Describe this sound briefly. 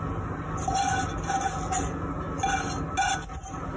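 Stainless-steel pot knocking and scraping against the rim of a bowl as boiled quinoa is tipped and scraped out of it by hand.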